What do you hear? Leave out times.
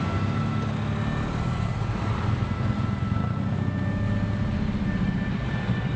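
A group of motorcycles pulling away and riding past at low speed, their engines running together in a dense, steady low sound.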